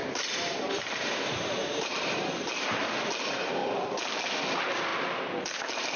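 Airsoft pistol firing a quick string of sharp snapping shots at uneven intervals, over steady background noise.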